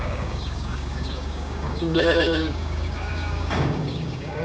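A sheep bleating once, a single wavering call about two seconds in.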